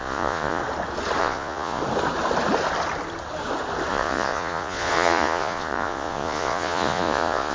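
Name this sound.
waves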